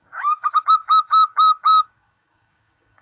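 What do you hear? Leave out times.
Female zebra dove (perkutut) calling to a male.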